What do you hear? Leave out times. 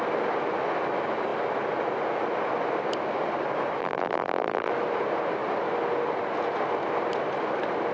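Steady engine and road noise of a lorry cruising on a motorway, heard inside the cab, with a droning hum that fades in and out.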